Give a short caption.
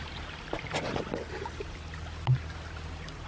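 Small, shallow creek trickling over rocks, a steady faint burble.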